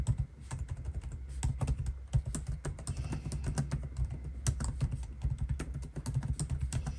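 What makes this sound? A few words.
keyboard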